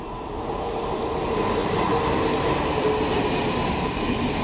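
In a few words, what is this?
train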